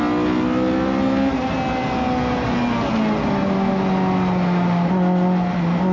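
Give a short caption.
Honda B18C four-cylinder VTEC engine of a racing Civic heard from inside the cabin, at high revs under hard driving, its pitch climbing and dipping with throttle and gear changes.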